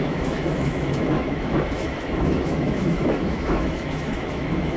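Inside the cab of a 280 hp Walker diesel railmotor as it travels: the engine runs steadily under the rumble of the wheels on the rails, with a few faint knocks from the track.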